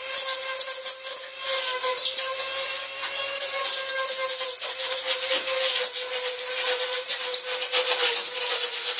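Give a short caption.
Dremel rotary tool running at high speed with a steady whine, its bit grinding into pink foam board with a rasping, crackling hiss.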